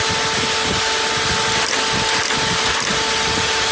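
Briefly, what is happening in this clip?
Industrial sewing machine running as it stitches a thick-thread seam along the toe of a leather shoe upper, a steady mechanical din.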